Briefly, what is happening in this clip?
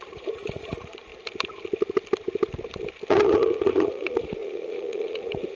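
Water heard underwater through a submerged camera: a muffled, gurgling wash of moving water with a steady crackle of small clicks.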